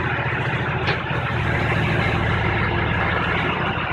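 John Deere 310E backhoe loader's diesel engine running steadily at idle, close by.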